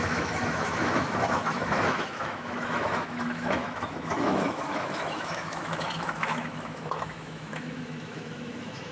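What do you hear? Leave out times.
SANY SY225 crawler excavator's diesel engine running steadily under load while its bucket scrapes and scoops broken rock.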